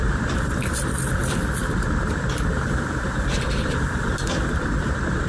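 Steady low background rumble with a few faint, scattered clicks.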